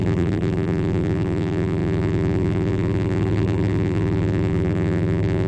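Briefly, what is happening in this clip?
Engine of a motorized outrigger fishing boat running steadily under way, with a fast, even pulse.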